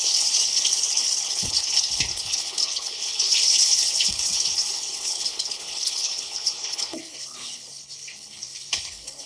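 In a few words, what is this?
deep frying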